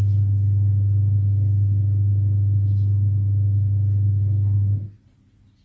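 A steady low hum: one deep unchanging tone with faint overtones, which cuts off abruptly about five seconds in.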